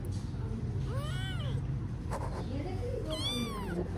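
Young kittens meowing: two high meows, each rising then falling in pitch, about a second in and near the end, with fainter small mews between.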